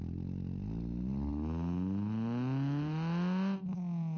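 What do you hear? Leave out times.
Exhaust of a 1999 Toyota Altezza's 3S-GE 2.0-litre four-cylinder, heard right at the tailpipe.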